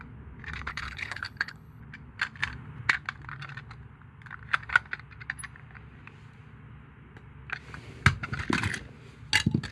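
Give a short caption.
Hard plastic parts of a battery-powered toy streetcar clicking and clattering as it is handled, with its shell and battery cover snapped on and off: many separate sharp clicks and knocks, with a few short stretches of hiss between them.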